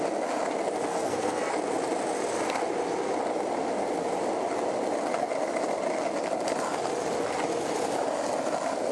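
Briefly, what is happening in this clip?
Skateboard wheels rolling steadily over city pavement, a continuous loud roll noise with a few small clicks over joints and cracks.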